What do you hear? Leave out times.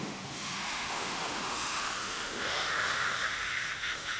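Pressure washer jet spraying water against a dump truck's aluminum body and wheels.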